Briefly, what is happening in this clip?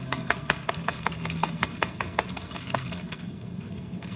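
Metal spoon stirring ice cubes in a plastic cup of iced drink.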